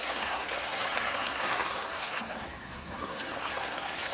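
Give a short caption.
Pot of chicken and vegetable stew simmering with a steady bubbling crackle while a wooden spoon stirs through it, with small scrapes and splashes.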